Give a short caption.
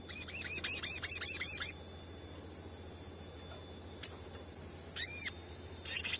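Olive-backed sunbird singing.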